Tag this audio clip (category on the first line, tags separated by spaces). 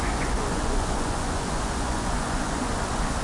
Soundscapes > Nature
data-to-sound Dendrophone phenological-recording weather-data modified-soundscape natural-soundscape sound-installation